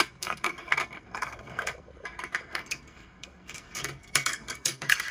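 1999 Mouse Trap board game contraption running its chain reaction: a metal ball and plastic parts clattering through the stairs and chutes. It makes a rapid, irregular run of sharp clicks and rattles.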